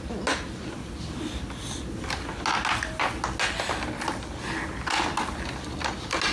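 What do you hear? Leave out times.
Irregular sharp clicks and taps of a baby's hands on the hard plastic panel and pieces of a toy activity walker, some single and some in quick clusters.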